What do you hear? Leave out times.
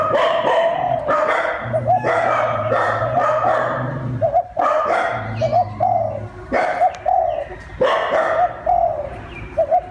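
Spotted dove cooing, repeating its phrase over and over.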